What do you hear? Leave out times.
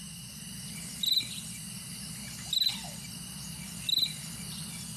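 Cricket chirps over a steady background hum.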